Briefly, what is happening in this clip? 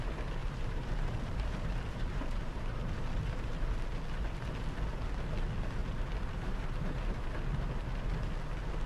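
Car driving on a rain-soaked expressway: steady tyre and road noise on the wet surface with rain, heaviest in the low rumble of the car.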